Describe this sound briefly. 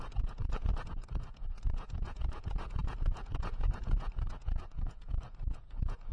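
Ridden horse moving briskly over grass.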